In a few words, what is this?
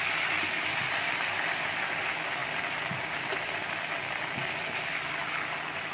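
frying pan sizzle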